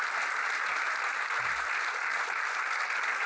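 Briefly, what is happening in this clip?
Audience applauding steadily: dense clapping from many hands at once.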